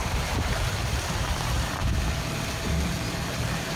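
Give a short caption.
Jeep Wrangler JK Unlimited Rubicon's engine running as it crawls slowly over uneven dirt ruts, with wind buffeting the microphone.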